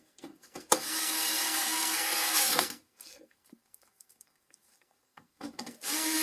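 Electric screwdriver driving screws into the sheet-metal case of a Sony cassette deck: two steady runs of about two seconds each, with a few small clicks as the bit is set before the first.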